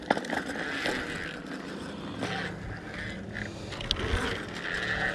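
Bicycle rolling along a concrete path: steady tyre and wind noise at a handlebar-mounted camera, with a few light clicks and rattles from the bike.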